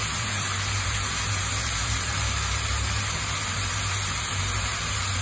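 Chopped mushrooms and grated tomato sizzling steadily in a frying pan, over a steady low hum.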